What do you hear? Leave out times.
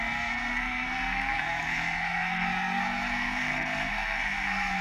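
Formula Vee racing car's air-cooled Volkswagen flat-four engine running hard at racing speed, picked up by a camera mounted on the car. Its note rises and falls in smooth sweeps as the car accelerates, brakes and shifts through the corners, over a steady rushing noise.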